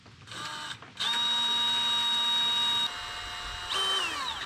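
Cordless drill with a small bit drilling the wire holes into a carved wooden fishing lure. After a short blip, the motor whines steadily for about two seconds. About three seconds in, the sound turns softer and lower. Near the end a brief rev winds down in pitch as the drill stops.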